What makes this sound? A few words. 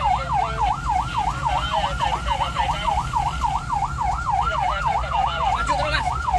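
ambulance siren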